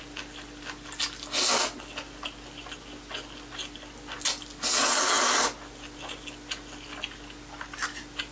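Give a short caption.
Close-miked eating of spicy cold noodles with beef brisket.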